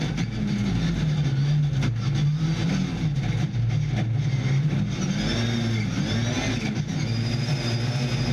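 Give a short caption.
Rallycross Supercar engine heard from inside the cockpit while racing, the revs repeatedly climbing and dropping as the car accelerates and slows through the lap.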